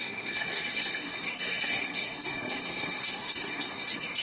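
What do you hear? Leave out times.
Freight cars rolling slowly over the rails during yard switching by lease locomotive GMTX 333, with irregular clicks and clanks from the wheels and couplers.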